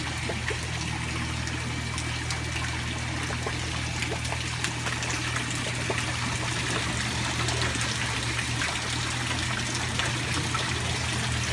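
Water from a garden fountain's spout pouring and trickling steadily into a pond, with scattered small splashes and a low steady hum underneath.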